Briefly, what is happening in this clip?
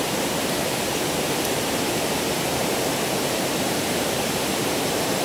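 A river rushing steadily over a rocky bed, a constant even roar of water.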